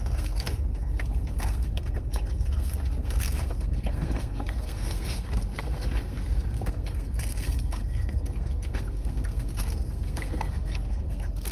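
A dachshund biting and chewing a chicken nugget, with many small crunching clicks, over a steady low rumble inside the car.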